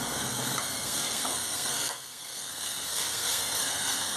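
Chopped dill leaves frying in hot oil in a nonstick kadai, a steady sizzling hiss as they are stirred, with a single click about two seconds in.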